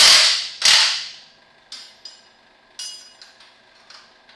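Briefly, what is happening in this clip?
Metal tools and parts clanking in a Mack Cruise Liner's engine bay during teardown.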